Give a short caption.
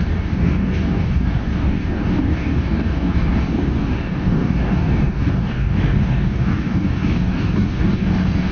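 Freight cars rolling past on steel rails: a steady rumble of wheels and car bodies.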